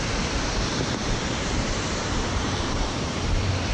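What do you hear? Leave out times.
Steady noise of rain falling on an umbrella held just overhead, mixed with traffic on the wet road.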